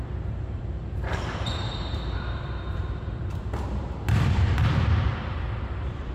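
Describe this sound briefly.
Basketball bouncing on a hardwood gym floor: a few separate heavy thuds, single or in quick pairs, each echoing through the large hall.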